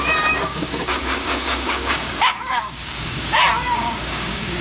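Shiba Inu yowling and whining in protest over the steady hiss of a high-velocity pet dryer, with the loudest cries about halfway through and again about a second later.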